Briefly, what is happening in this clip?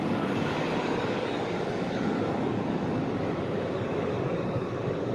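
Northern Class 155 Sprinter diesel multiple unit running along the platform: a steady drone of its underfloor diesel engines and rolling wheel noise.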